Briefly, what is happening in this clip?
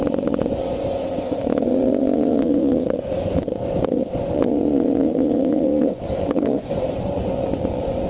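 Beta 300 RR two-stroke dirt bike engine being ridden hard, the revs rising and falling over and over. Clatter and knocks from the bike running over the rough trail are mixed in.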